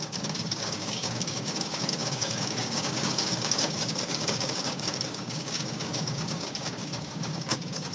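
Hail and heavy rain pelting a car, heard from inside the cabin: a dense, irregular clatter of small hits over a steady hiss.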